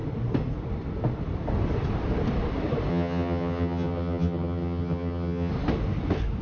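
Passenger train running along the track, heard from aboard a coach: a steady low rumble of the wheels and carriage, with the sharp clack of wheels over rail joints every second or so.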